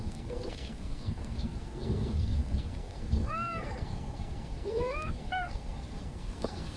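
Domestic cat meowing: one arching meow about three seconds in, then a rising meow followed by a couple of short chirps around four and a half seconds in.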